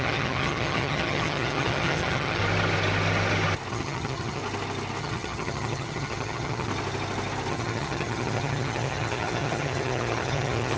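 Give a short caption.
Scania R 420 truck's straight-six diesel engine idling steadily.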